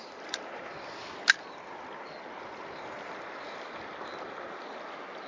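River water flowing steadily, with two sharp clicks about a second apart near the start, the second one louder.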